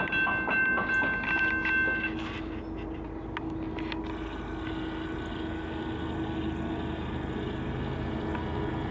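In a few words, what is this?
train horn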